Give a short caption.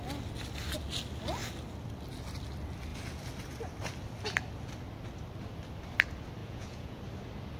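Footsteps crunching and rustling through dry fallen leaves.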